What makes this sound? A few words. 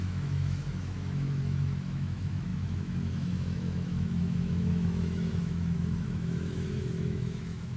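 engine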